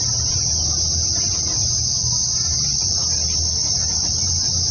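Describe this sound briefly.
Steady high-pitched drone of an insect chorus, unbroken throughout.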